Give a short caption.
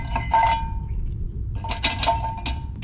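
Sticks of wood and a wood-shaving fire starter knocking and clattering against the thin sheet-steel of a rocket stove as it is loaded, a series of sharp clinks that make the steel ring.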